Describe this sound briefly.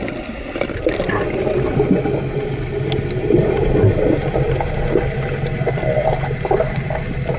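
Muffled underwater sound heard through a GoPro Hero2's sealed dive housing: irregular knocks and clicks with water movement.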